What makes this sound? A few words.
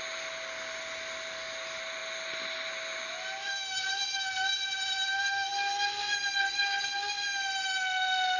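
orbital sander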